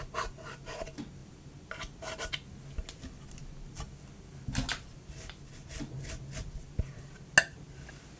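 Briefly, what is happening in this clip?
Metal-tipped stylus scraping into pressed eyeshadow and crumbling it out of the palette pans. It makes a run of small dry scratches and crumbly clicks.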